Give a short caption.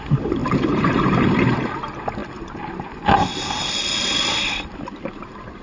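Scuba regulator breathing, heard underwater: a hissing inhale through the demand valve.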